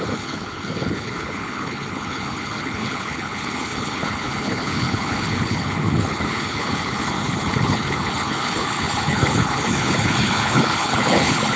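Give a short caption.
Caterpillar crawler bulldozer's diesel engine running as it pushes soil.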